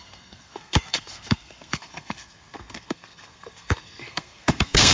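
Basketball being dribbled on a concrete court: sharp separate bounces about a second apart, coming quicker near the end. Near the end a sudden loud burst of rushing noise cuts in over them.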